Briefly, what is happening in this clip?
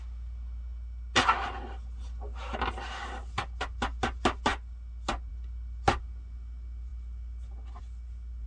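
A deck of tarot cards being shuffled by hand: three short rustling bursts of cards sliding against each other.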